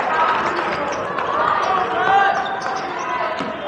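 Game sound from a basketball court in a gym: a ball bouncing on the hardwood and players moving, under a steady wash of voices in the hall.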